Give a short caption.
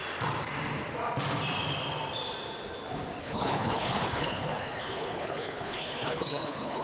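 Volleyball game in a large sports hall: players' voices and calls, ball hits, and many short high-pitched sneaker squeaks on the court floor.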